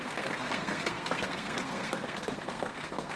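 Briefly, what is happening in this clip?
Audience applauding.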